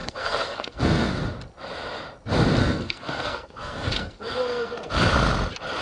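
A person breathing hard, close up: a quick, irregular run of heavy breaths in and out.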